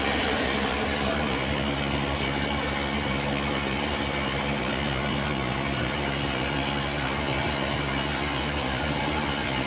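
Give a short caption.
An engine running steadily: a constant droning hum over rushing noise.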